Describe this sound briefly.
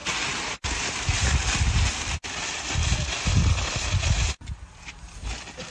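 Plastic sheeting rustling and crinkling as it is handled and pulled, with wind buffeting the microphone in low rumbles. The sound breaks off abruptly several times.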